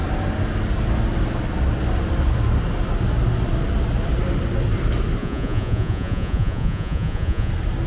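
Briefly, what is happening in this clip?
Steady low rumble of outdoor city ambience.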